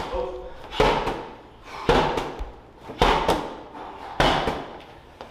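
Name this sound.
medicine ball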